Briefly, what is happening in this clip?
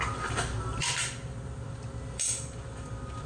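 Kitchen handling noise of a can, utensils and a cooking pot on a counter and stove.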